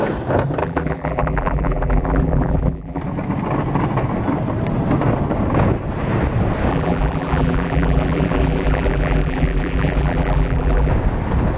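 Wooden roller coaster train running fast along its track, a loud steady rumble and rattle mixed with wind buffeting the microphone. Near the end the riders start screaming.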